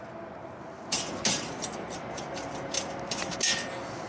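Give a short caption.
Light metal clinks and scrapes as a Dodge Charger's stock chrome exhaust tip is wiggled loose by hand and pulled off the exhaust pipe. There are a few sharp clicks.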